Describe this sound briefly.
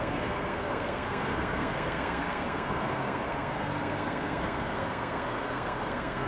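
A passenger train running past: a steady noise with a faint low hum underneath.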